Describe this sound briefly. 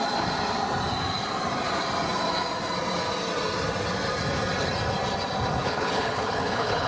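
Rebuilt Bulleid West Country class steam locomotive 34046 Braunton standing with steam hissing steadily: a continuous hiss with a thin high tone running through it.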